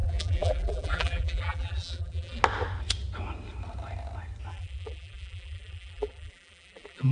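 A handheld lighter struck again and again without catching: a series of sharp clicks among breathy, whispered sounds, over a steady low rumble that stops about six seconds in.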